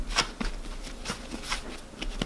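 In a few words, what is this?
cloth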